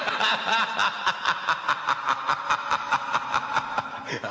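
Laughter: a long, loud run of rapid, even ha-ha bursts, about five a second, dying away near the end.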